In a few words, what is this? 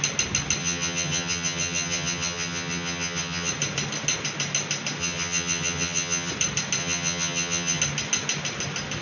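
ticking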